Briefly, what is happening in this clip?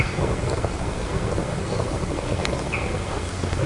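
Sticks burning in a small stainless steel stick stove, the fire crackling with scattered sharp pops over a low steady rumble. Birds chirp briefly a few times.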